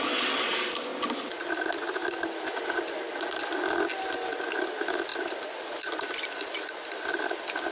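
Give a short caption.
Wood chisel paring a notch in a small wooden block by hand: a fairly quiet run of irregular crisp clicks and crackles as fibres and chips break away under the edge.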